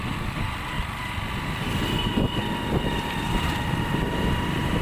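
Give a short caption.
A motorbike running steadily at road speed, heard from the rider's seat, mixed with rumbling wind noise on the microphone.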